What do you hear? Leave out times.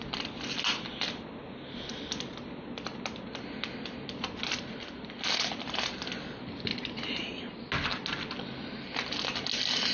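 Plastic bag of diamond-painting drills crinkling as it is handled, with light clicks, in scattered short bursts.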